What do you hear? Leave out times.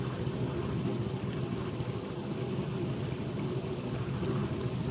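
A small boat's engine running steadily, a constant low drone as the boat travels across calm water.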